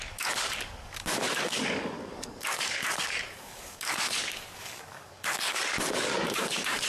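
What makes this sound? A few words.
rifle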